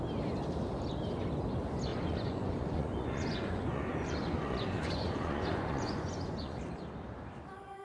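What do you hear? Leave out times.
Outdoor nature ambience.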